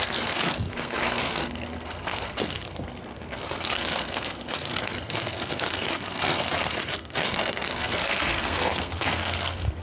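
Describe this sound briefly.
Clear plastic packaging crinkling and rustling as it is handled, with a few sharper crackles.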